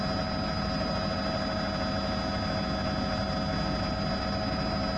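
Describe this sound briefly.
Steady drone of a helicopter heard from on board, with several steady whining tones over a constant rushing noise that does not change.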